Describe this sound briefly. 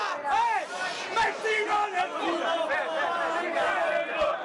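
A large crowd of protesters shouting together, many voices at once, loud and continuous, with scattered sharp cracks through the din.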